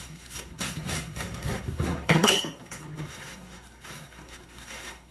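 Rolling pizza cutter slicing a calzone on a wire-mesh pizza screen, its metal wheel clattering and scraping over the mesh, with a ringing metallic clink about two seconds in. It goes quieter for the last couple of seconds.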